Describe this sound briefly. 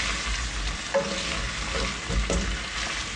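Chicken pieces, carrots and potatoes sizzling as they fry in a pan, stirred with a wooden spatula that knocks and scrapes against the pan at irregular moments.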